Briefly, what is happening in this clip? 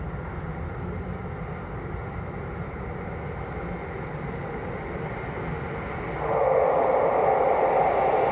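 Stadtbahnwagen B light-rail train approaching through the tunnel and running into an underground station.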